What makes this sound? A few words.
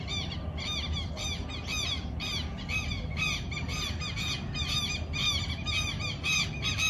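bird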